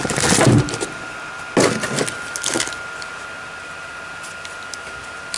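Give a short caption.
A Sony Zeiss 24-70 mm lens being slid out of its padded soft pouch by hand.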